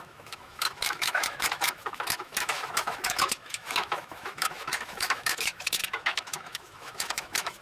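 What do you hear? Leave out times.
A hand ratchet with a socket on an extension, clicking rapidly as it turns a bolt.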